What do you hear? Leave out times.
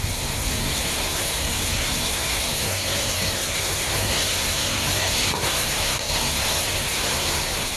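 Touchless automatic car wash equipment running.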